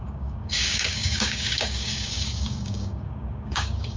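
A plastic spice packet crinkling and rustling as it is handled and opened, with a few sharp clicks. Two more sharp clicks near the end as a measuring spoon goes into the packet.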